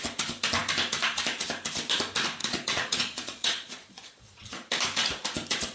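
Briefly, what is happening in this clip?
A deck of tarot cards being shuffled by hand: a rapid run of soft card-on-card slaps and flicks.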